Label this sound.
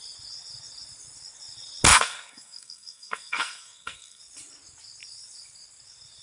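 air rifle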